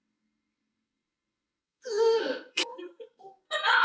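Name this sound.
laughter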